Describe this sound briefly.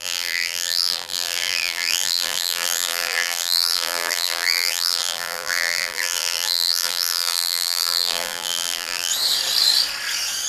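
LC Racing short course RC truck's Racerstar 2845 5900kv brushless motor and drivetrain whining at high pitch, sliding up and down and surging again and again as the truck speeds up and slows.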